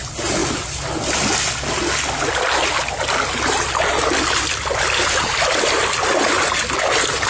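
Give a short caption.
Shallow floodwater sloshing and splashing as a person wades through it, a surge of water with each stride.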